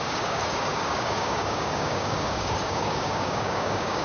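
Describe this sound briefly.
Outdoor field ambience fading in: a steady rustle of wind through grass.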